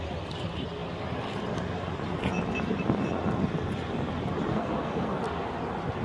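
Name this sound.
wind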